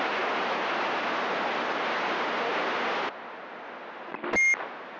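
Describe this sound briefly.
Radio receiver static between transmissions on a CB radio.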